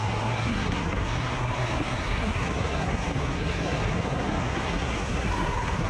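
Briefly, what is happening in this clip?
Racing kart engine heard from the driver's seat, its pitch rising and falling over and over as it revs up on the straights and drops back for the corners.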